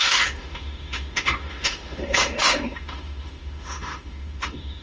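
Screwdriver snugging up a screw in an aluminium frame plate: scattered sharp metallic clicks and ticks of the tool and screw. The loudest come just after the start and about two and a half seconds in.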